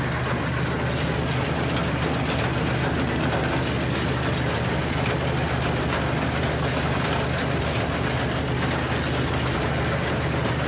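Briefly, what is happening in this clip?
Combine harvester running stationary with its feeder house chain-and-slat conveyor turning at speed: a steady mechanical drone with a strong low hum.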